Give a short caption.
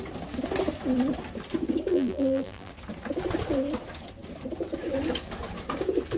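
Young racing pigeons cooing, one low, wavering coo after another with hardly a break, together with a few light clicks.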